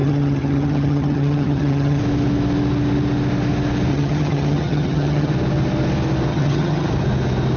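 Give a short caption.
Engine and road noise of a moving car heard from inside the vehicle, a steady hum.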